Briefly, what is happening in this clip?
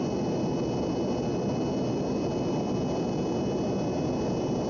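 Cabin noise of an Embraer ERJ-145 in flight: the steady roar of its rear-mounted Rolls-Royce AE3007 turbofans.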